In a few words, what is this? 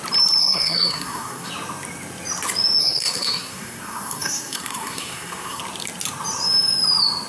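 bird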